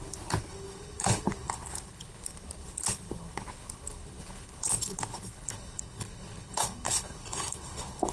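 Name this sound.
slime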